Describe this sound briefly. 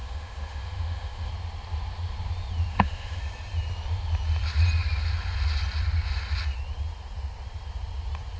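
Wind rushing over the action camera's microphone in a paraglider's airflow: a steady low rumble.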